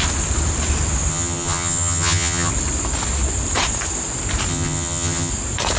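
Insects chirring steadily in high, unbroken bands of sound in tropical forest. A few footsteps crunch on a gravel path, about one every second or two.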